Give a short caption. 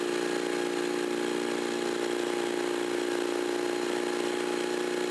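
Classic motorcycle's engine running at a steady pace under way, heard from on the bike with rushing air over the microphone.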